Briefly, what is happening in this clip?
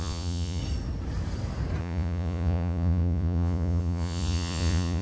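CSX intermodal freight train rolling past with a steady rumble of wheels on rail.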